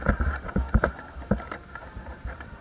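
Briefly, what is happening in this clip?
Jeep rolling slowly along a town street.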